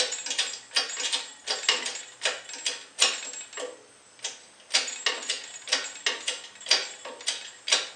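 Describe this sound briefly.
Hydraulic pipe bender's hand pump being worked by its long lever.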